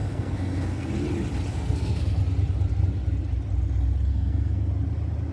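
Corvette V8 engines running at low speed as the cars roll past in a line, a steady low exhaust note that grows a little louder about halfway through as one passes close.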